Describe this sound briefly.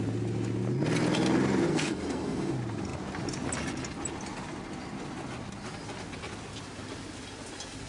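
2013 Dodge Charger SRT8's 6.4-litre HEMI V8, heard from inside the cabin while driving.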